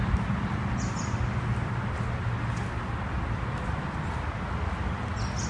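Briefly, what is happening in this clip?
Steady outdoor background noise with a low rumble, and two faint, brief high bird chirps.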